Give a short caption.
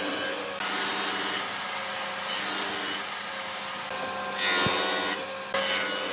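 Table saw running.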